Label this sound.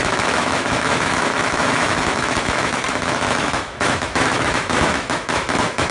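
firecrackers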